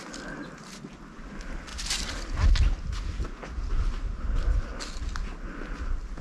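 Footsteps crunching through dry leaves and dead brush, with scattered crackles and a low thump about two and a half seconds in.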